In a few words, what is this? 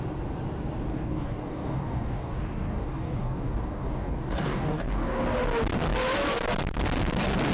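car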